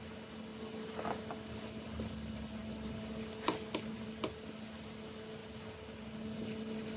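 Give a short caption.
Pen of a Wacom Cintiq 24 Pro pen display scratching and tapping on its screen: soft scratchy strokes.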